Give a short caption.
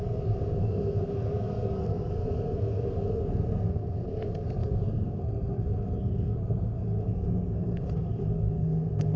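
Steady wind rushing over the microphone, together with the rumble of a gravel bike's tyres rolling fast down cracked pavement.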